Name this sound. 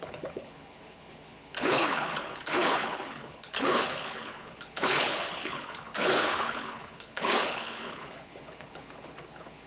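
stick blender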